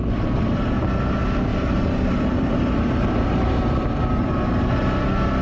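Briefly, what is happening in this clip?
CFmoto X8 ATV's V-twin engine running under way over rough ground, loud and continuous.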